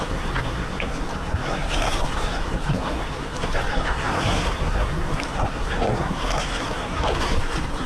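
Small waves lapping and splashing against the boat's hull, with scattered small knocks and clicks.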